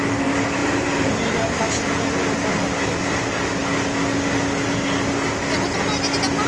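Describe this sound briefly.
A loud, steady mechanical hum: one constant low tone over an even rush of noise, with indistinct voices mixed in.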